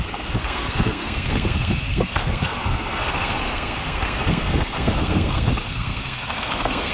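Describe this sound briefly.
Wind buffeting a helmet-mounted camera's microphone on a fast mountain-bike descent, mixed with the rumble of the tyres rolling over a dirt trail. The noise swells and eases unevenly.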